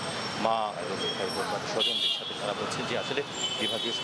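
Street traffic behind a man's speaking voice, with a short vehicle horn toot about two seconds in.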